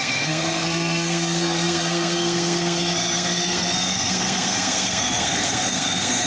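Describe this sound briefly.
Bell 206 JetRanger's Allison 250 turbine engine starting.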